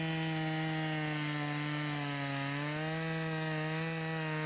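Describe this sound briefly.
Chainsaw in a Norwood PortaMill chainsaw mill ripping lengthwise through a log, held at steady high revs under load.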